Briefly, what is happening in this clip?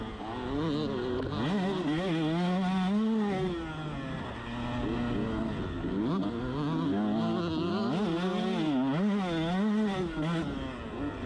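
Motocross bike engine being ridden round a dirt track, revving hard and easing off again and again.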